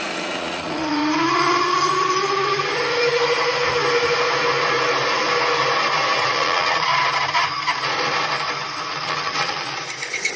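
Metal lathe running as a large twist drill bores into a spinning metal bar under flood coolant, its machine whine rising in pitch about half a second in and then holding steady. Before that, briefly, a milling machine's cutter head is cutting.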